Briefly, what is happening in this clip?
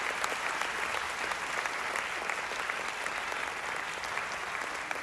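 Audience applauding.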